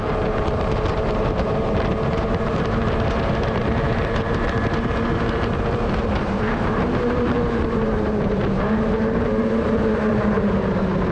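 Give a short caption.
Mazda MX-5 race car's four-cylinder engine at racing speed, heard onboard. Its pitch dips.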